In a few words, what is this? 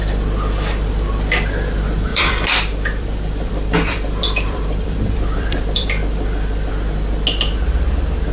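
pencil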